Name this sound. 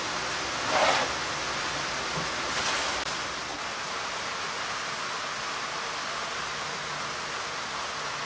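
rain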